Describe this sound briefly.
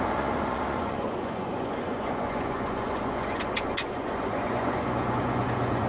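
Cab interior of a Mercedes-Benz Actros 1848 lorry on the move: the diesel engine runs under a steady haze of road and tyre noise.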